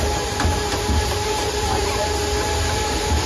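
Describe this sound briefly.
Boardwalk tram car rolling along wooden boardwalk planks: a bumpy low rumble with uneven knocks as the wheels cross the boards, and a steady drone from the tram underneath.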